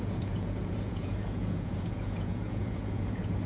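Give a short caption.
Home aquarium's filter running: water trickling and pouring steadily over a constant low hum, with faint drips and ticks.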